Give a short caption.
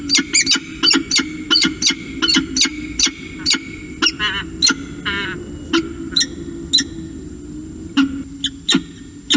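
Peregrine falcon calling at the nest box.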